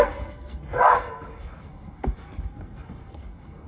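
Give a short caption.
Australian Shepherd barking.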